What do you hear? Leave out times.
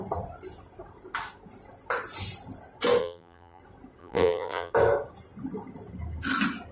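Dough being worked by hand in a large metal bowl: scattered knocks and scrapes of hands and dough against the bowl. The bowl rings briefly at a few of the louder knocks.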